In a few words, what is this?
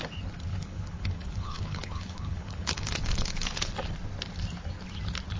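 plastic packet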